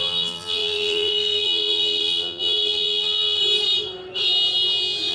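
A loud, steady, high-pitched whistle-like tone with many overtones, breaking off briefly twice, a little past a third of the way through and again about three quarters of the way through.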